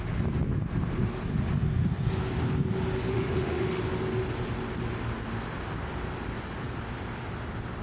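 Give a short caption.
Wind rumbling on the microphone over the hum of road traffic.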